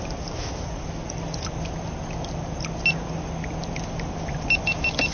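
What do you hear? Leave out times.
Fishing rod and baitcasting reel handled in a kayak: scattered small clicks and knocks.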